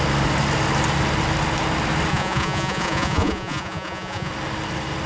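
Pickup truck towing a trailer loaded with a side-by-side utility vehicle drives slowly past, its engine running with a steady hum. There is a short knock about three and a half seconds in, and the sound is quieter after it.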